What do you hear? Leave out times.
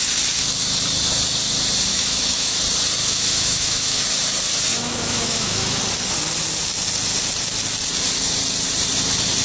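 Takoyaki batter sizzling steadily in a hot cast-iron takoyaki pan, a constant hiss, over a steady low machine hum.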